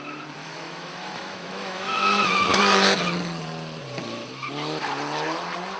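Mitsubishi Lancer Evolution rally car's turbocharged four-cylinder engine revving hard as the car slides through a wet corner and passes close by. It is loudest about two and a half seconds in, the revs drop briefly a little past halfway, then climb again.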